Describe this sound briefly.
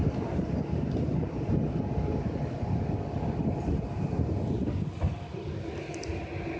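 Gwangju Metro train running on open-air track, heard from inside the front car: a steady running rumble of wheels and undercarriage.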